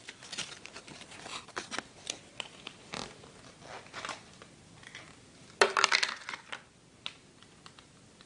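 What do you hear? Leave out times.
Small cardboard model box and plastic packaging being handled and opened: irregular rustling and crinkling with sharp clicks, in bursts with short pauses.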